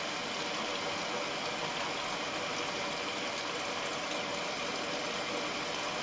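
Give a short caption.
Kuppet twin-tub portable washer running its wash cycle, the motor and wash impeller churning water and towels in the tub: a steady mechanical drone with a high tone running through it.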